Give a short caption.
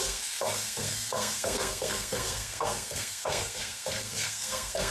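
Minced garlic sizzling in oil in a metal wok, with a wooden spatula scraping and knocking against the pan again and again as it is stirred. The garlic is being sautéed until golden brown.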